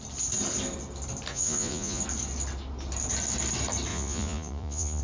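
Tarot cards handled at a table: a deck shuffled in the hands and cards slid and laid down, giving a few short rustles.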